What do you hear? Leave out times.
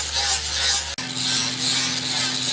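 Handheld electric angle grinder with an abrasive disc grinding a steel knife blade: the motor runs with a steady hum while the disc grates against the metal.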